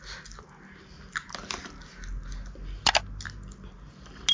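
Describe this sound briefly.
Close-up eating sounds: chewing and slurping spicy noodles, with small clicks of chopsticks on a steel plate.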